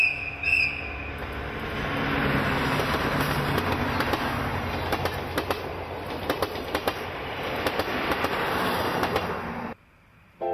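Diesel locomotive hauling a train of passenger coaches past at close range: a low engine drone under the rolling rumble of the wheels, with rapid irregular clicks of the wheels over the rail joints as the coaches go by. The sound cuts off suddenly near the end.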